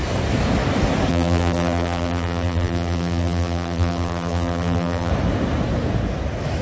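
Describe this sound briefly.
Small sea waves breaking and washing up a sandy beach, with wind rumbling on the microphone.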